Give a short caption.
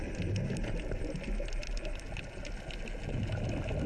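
Scuba diver's exhaled bubbles from the regulator, heard underwater through the camera housing.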